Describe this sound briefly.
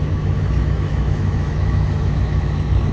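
Steady low rumble with a constant hum, the machinery of a cruise ship heard from its open deck.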